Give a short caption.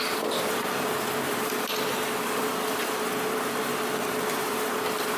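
A few light clicks of a plastic hook and rubber bands against the pegs of a plastic loom band loom.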